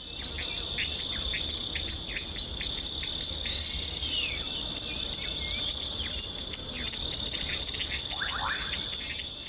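Nature ambience: a steady, high-pitched insect trill with small birds chirping and whistling over it, and a few rising calls near the end.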